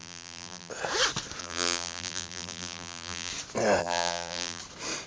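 Nylon tent fabric rustling in short, intermittent bouts as someone shifts about inside a small tent, with sniffs and breaths.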